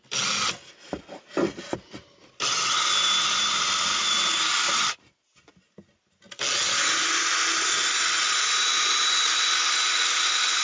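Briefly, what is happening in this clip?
Cordless drill with a small bit boring pilot holes through a wooden batten, starting and stopping several times: four runs of steady motor whine.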